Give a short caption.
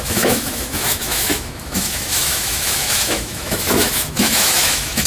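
A cardboard shipping box being opened and its packing handled: rustling and scraping with an uneven run of knocks and clicks.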